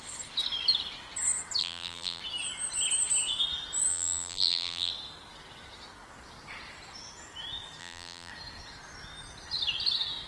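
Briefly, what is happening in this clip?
Several birds chirping and singing: short high chirps and whistles of varied pitch, some sweeping up or down, overlapping one another over a steady faint hiss.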